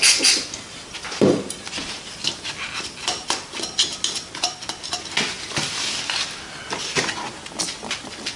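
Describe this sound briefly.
Hollow plastic toy casing pieces being handled and put down on a workbench.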